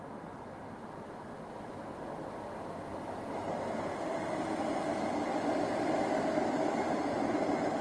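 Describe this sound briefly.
An ION light rail tram, a Bombardier Flexity Freedom, running past on its rails.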